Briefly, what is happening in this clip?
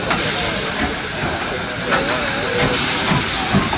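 Steam locomotive 213.901 moving slowly under steam: a steady hiss of steam around the cylinders.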